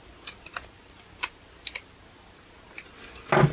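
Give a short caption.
Small metal brake-lever parts and a screwdriver handled on a wooden desk.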